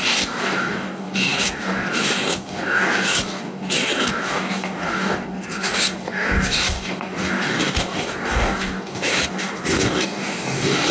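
Hand carving gouge slicing and scraping through a block of wood in a series of short cuts, about one a second.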